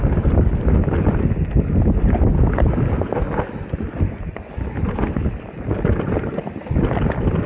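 Enduro mountain bike ridden fast down a dirt forest trail, heard from a chest-mounted camera: wind buffeting the microphone over the rolling of the tyres on dirt, with the bike rattling and knocking over bumps.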